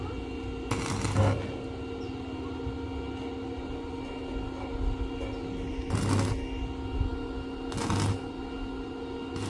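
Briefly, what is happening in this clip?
Stick (arc) welder tack-welding a steel square-tube gate frame.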